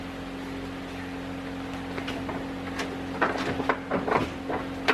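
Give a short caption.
A steady low hum under scattered metallic clicks and knocks of hand tools being handled.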